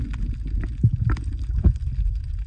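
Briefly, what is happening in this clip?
Muffled underwater sound of water moving around a camera held by a diving snorkeler.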